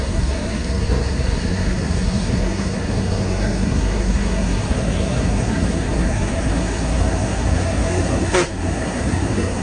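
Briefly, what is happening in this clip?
Cabin noise of an air-conditioned coach bus on the move: low engine and road rumble with a drone that rises slowly in pitch as the bus picks up speed.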